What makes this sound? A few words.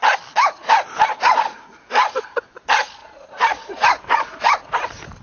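dog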